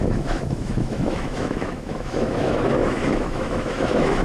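Wind buffeting the helmet camera's microphone during a fast descent, mixed with the hiss and scrape of the rider's edges through choppy snow, growing a little louder about two seconds in.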